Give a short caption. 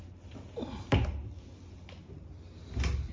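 A few dull knocks and thumps over a steady low hum.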